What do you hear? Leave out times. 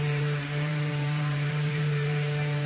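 Palm sheet sander fitted with an Ekasilk Plus foam abrasive pad, running at steady speed while sanding the contoured profile of a wooden molding: a constant motor hum with the hiss of abrasive on wood.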